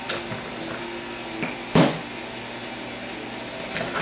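Steel transmission parts clinking and knocking as they are handled on a diamond-plate steel bench: a few light clicks, one louder clunk about one and a half seconds in, and a cluster of clicks near the end, over a steady background hum.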